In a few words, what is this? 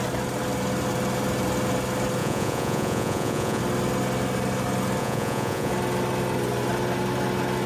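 skid steer engine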